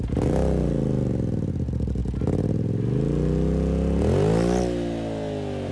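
2017 Polaris RZR XP4 Turbo's turbocharged twin-cylinder engine, breathing through an RJWC APX/AL dual-canister exhaust with its turn-down tips removed and still on the stock tune, revved in three throttle blips. The third blip, about four and a half seconds in, is the longest and highest. After each blip the engine drops back toward idle.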